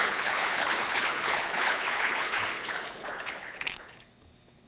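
Audience applauding, dying away about four seconds in with a sharp knock, after which only a faint low hum remains.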